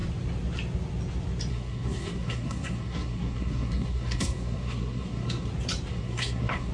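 Utensils clicking and scraping against bowls and dishes during a meal, scattered sharp ticks at irregular moments, with soft chewing, over a steady low hum.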